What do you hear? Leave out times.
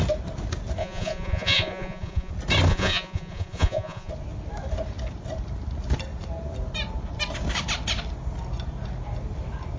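Zebra finches calling: scattered short, high, repeated calls through the aviary.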